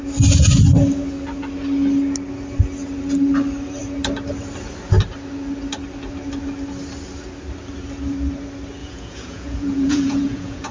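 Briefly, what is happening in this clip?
Paternoster lift cabin running between floors: a steady low hum from the drive, with scattered clicks and ticks from the mechanism.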